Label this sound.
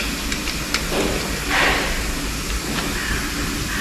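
gearbox parts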